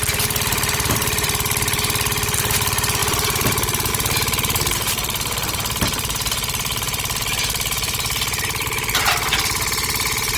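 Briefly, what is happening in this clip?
A small engine running steadily, driving a miniature juicer machine by a belt, with a thin steady whine over the low rumble and a few light clicks.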